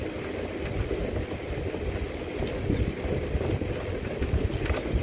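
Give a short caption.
Wind buffeting the microphone of a camera carried on a moving bicycle, mixed with the rush of riding along a paved road: a steady, rough rushing noise.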